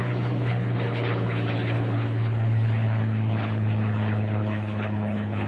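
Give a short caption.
Cessna 182S Skylane's six-cylinder Lycoming IO-540 engine and propeller running as the plane flies overhead.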